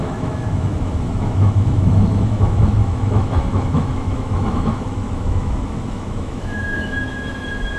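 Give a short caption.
Siemens S200 light-rail vehicle running at speed, heard from inside the car: a steady rumble of wheels on rail with a constant hum from the IGBT-VVVF traction drive.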